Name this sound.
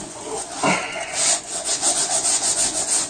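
rubbing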